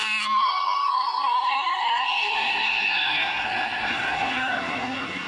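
Fire truck siren: a short loud blast right at the start, then one long wail that falls slowly in pitch as the siren winds down, fading out at the end.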